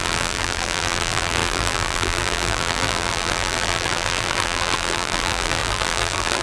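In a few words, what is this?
waves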